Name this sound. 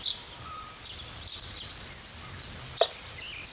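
cardinal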